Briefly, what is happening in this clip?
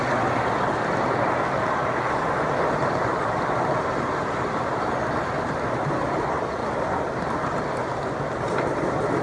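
1-inch-scale ride-on miniature train rolling along its track: a steady noise of the cars' wheels running on the rails.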